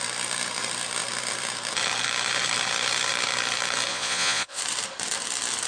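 Harbor Freight wire-feed welder arc crackling steadily while angle iron is tack welded, stopping briefly about four and a half seconds in before the arc is struck again.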